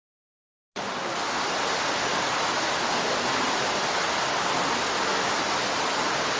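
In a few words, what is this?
stream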